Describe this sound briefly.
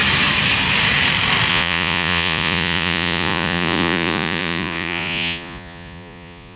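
Motocross bike engine running hard at high revs.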